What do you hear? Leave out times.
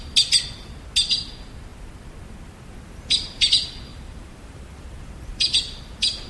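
Yellow-billed blue magpie calling.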